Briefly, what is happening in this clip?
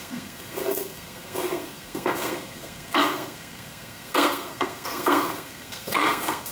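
Kitchen knives chopping bell peppers, the blades knocking against the wooden cutting surface in separate sharp knocks, with some rustling of handled pepper pieces.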